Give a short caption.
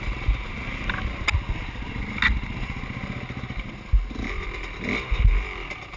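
Enduro motorcycle engines running on a muddy trail.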